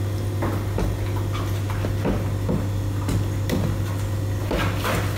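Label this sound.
taps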